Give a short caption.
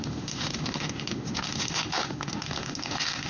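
Foil wrapper of a Pokémon TCG booster pack crinkling and tearing as it is pulled open by hand.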